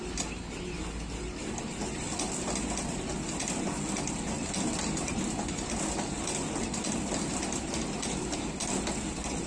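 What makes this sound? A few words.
exercise machine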